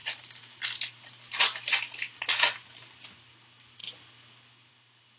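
Foil wrapper of a football trading-card pack being torn open and crinkled by hand: a quick run of crackling rustles through the first three seconds, and one more at about four seconds.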